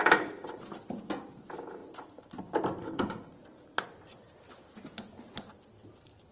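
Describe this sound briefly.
Clinks, rattles and knocks of a metal fuel tank strap being worked up and fitted over its bolt against the truck's frame.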